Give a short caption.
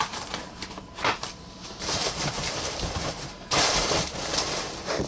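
A cardboard trading-card hobby box being opened and its foil-wrapped card packs handled, crinkling and rustling in irregular bursts with sharp clicks between.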